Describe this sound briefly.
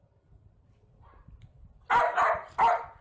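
A dog barking.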